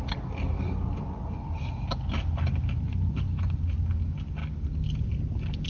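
A person chewing a crispy thin-crust pepperoni pizza edge, a run of short crunches throughout, over a low steady rumble.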